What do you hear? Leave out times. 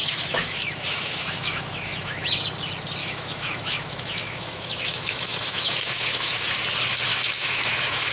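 Layered ambience.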